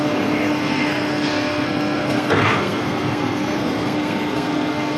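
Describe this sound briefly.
Drop tower ride running.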